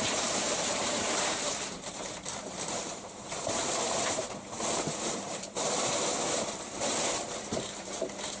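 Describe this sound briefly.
A kitten's claws scrabbling and scratching on cardboard and wooden boards as it climbs and plays.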